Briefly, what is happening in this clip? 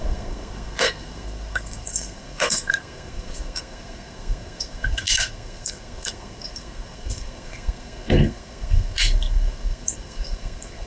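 Irregular small clicks and taps of hands and a precision screwdriver working on an opened iPhone 11.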